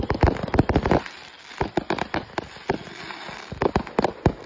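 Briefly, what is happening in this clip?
Consumer aerial fireworks in a finale barrage.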